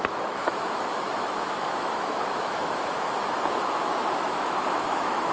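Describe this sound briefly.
Steady rushing of a mountain stream tumbling over small rock cascades.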